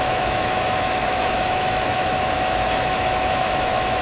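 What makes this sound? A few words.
machine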